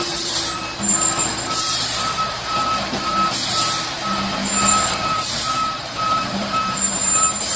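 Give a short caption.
Loaded heavy log truck backing up.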